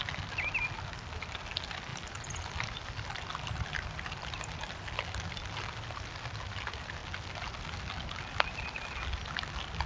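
Outdoor ambience on a trail camera's microphone: a steady low rumble with scattered light ticks and taps, and a faint bird chirp just after the start and again about eight and a half seconds in.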